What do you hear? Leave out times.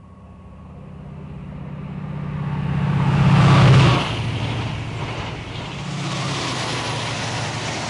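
A diesel locomotive and its train pass at speed.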